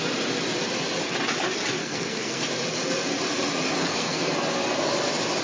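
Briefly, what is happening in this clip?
Model railway train running on the track: a steady whirr of motor and wheels.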